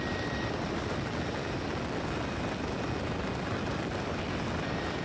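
Rescue helicopter in forward flight, its engine and rotor making a steady, even drone with a faint high whine over it.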